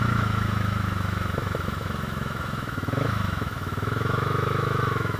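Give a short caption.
Yamaha R15 V3's 155 cc single-cylinder engine running steadily as the motorcycle is ridden along a dirt track.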